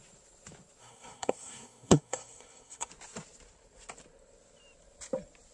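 Irregular knocks and clicks, about seven of them, the loudest a little over one and a half seconds in.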